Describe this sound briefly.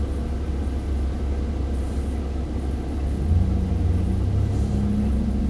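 Electric hand mixer running steadily, its beaters whipping egg whites into a fluffy batter as yolk is added.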